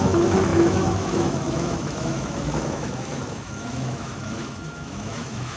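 Bicycle tyres spinning on Tacx rollers: a steady drone that fades over a few seconds as the pedalling stops and the rollers spin down.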